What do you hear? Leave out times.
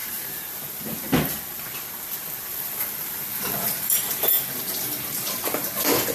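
Scattered clinks and knocks of dishes and cutlery being handled on a kitchen counter, with two sharp clinks close together late on.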